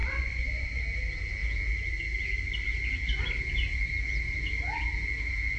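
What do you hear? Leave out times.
A steady, high, unbroken insect drone of crickets or cicadas.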